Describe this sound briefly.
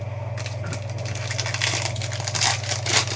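Trading cards and their packaging handled on a tabletop: scattered sharp clicks and taps.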